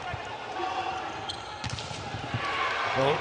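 A volleyball being struck a few times in a rally, sharp smacks about one and a half seconds in, over steady crowd noise in an indoor arena.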